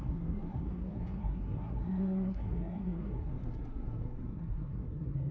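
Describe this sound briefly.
Volkswagen Golf 7 GTI TCR's turbocharged 2.0-litre four-cylinder engine pulling hard at speed, heard from inside the cabin with road and tyre noise.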